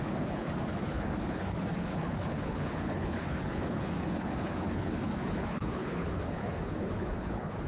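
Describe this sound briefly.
Steady rush of a rocky mountain stream, water tumbling over boulders.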